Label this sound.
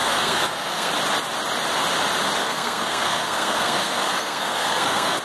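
rain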